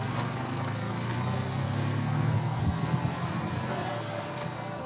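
Golf cart driving along with a steady motor hum that swells towards the middle and eases off near the end.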